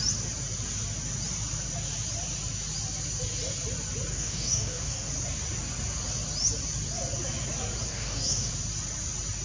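Outdoor forest ambience: a steady high insect drone over a low rumble, with short rising bird chirps every second or two.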